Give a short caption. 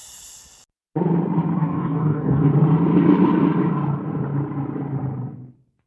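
A run of different animal calls, one after another with short gaps.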